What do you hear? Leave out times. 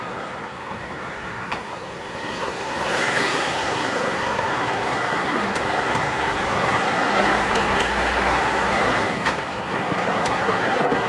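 Auto-rickshaw's small engine running as it drives along in traffic, heard from inside the open cab with road and passing-traffic noise.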